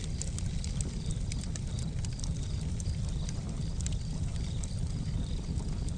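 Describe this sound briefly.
Fire crackling: a steady low rumble with frequent sharp pops and snaps scattered through it.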